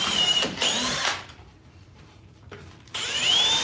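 Cordless drill running in bursts, driving screws into a wooden chair frame through a plywood seat. Its whine stops about a second in, comes back in a short burst, pauses for about two seconds, then rises in pitch again as the motor spins up near the end.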